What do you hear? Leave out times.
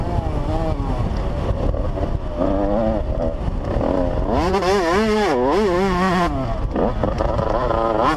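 Motocross dirt bike engine revving hard and shifting gears, its pitch repeatedly climbing and dropping, with wind buffeting the microphone.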